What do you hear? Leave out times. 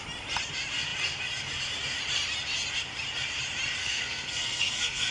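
A flock of wild parrots calling, many calls overlapping almost without a break, with a few brief lulls.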